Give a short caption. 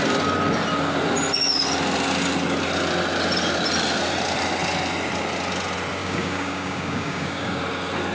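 Construction machinery at work: the diesel engine of a compact track loader running and changing pitch as it grades.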